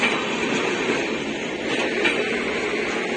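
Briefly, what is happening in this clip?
An express train's sleeper coaches running through a station at speed without stopping, a steady rolling rumble with wheels clicking over the rail joints.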